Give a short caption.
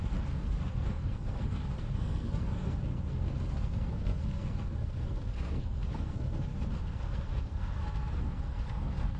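Steady rumble of wind buffeting the microphone of a camera carried on a bicycle during a road ride.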